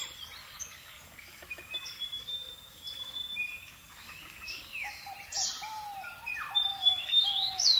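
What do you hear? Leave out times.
Several birds chirping and calling: many short, high notes and quick trills overlapping.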